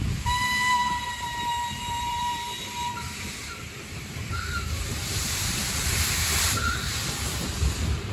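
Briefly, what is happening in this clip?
A narrow-gauge steam locomotive whistles.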